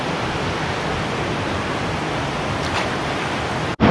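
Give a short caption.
Rushing river current over rocks, a steady hiss of moving water.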